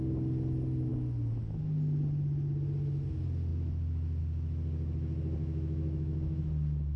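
Motorboat engines running at cruising speed: a loud, steady hum whose pitch shifts about two seconds in, over the rush of water from the wake.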